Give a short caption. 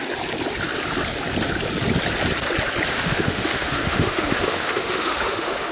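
Water rushing and splashing along the hull of a moving canoe, with wind noise on the microphone.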